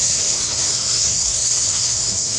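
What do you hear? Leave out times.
Steady, high-pitched drone of an insect chorus, over a low background rumble.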